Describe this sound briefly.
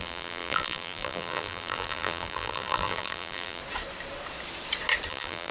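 Scattered clicks, taps and light knocks of an airsoft gearbox and its plastic receiver being handled on a work mat, metal and plastic parts knocking together.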